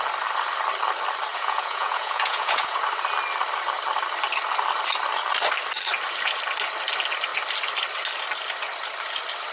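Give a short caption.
Kitchen handling sounds: scattered light clicks and clacks of cookware and dishes being handled.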